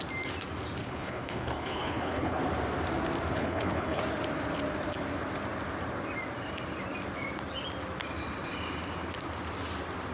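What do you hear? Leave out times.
Lop-eared rabbits chewing fresh dandelion flowers and stems close up: a run of quick, sharp crunching clicks.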